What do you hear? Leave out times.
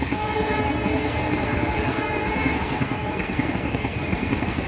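Passenger coaches of a diesel-hauled express train running past at speed, a loud steady rumble and clatter of wheels on the rails.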